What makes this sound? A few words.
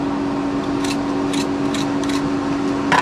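hammer and anvil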